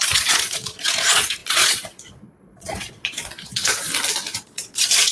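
Foil-lined baseball card pack wrapper being torn open and crinkled by hand: quick, crisp crackling, with a brief pause about two seconds in.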